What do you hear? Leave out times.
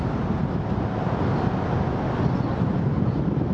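Steady low rumble of wind buffeting the microphone over outdoor river noise, with a motorboat's engine running on the river.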